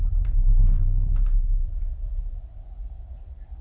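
Deep, low rumble, loudest in the first two seconds and then fading, with a couple of sharp clicks about half a second and one and a half seconds in.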